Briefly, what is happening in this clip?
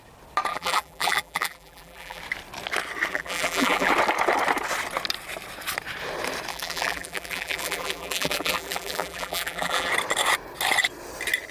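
Plastic ration packaging crinkling and being handled as rubbish goes into a bag.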